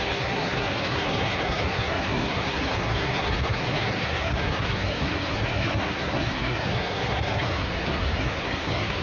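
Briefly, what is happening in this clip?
Heavy rain pouring steadily onto a wet paved street and the leaves of a tree, a dense, even hiss of falling water.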